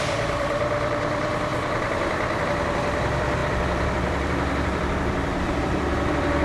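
A heavy truck's diesel engine running low and steady as the truck creeps forward at low speed, with a held engine tone over a low rumble that grows stronger about halfway through.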